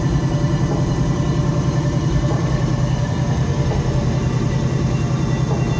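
Turbocharged car engine running on E85 under a MicroSquirt standalone ECU, idling steadily with an even, rapid exhaust pulse.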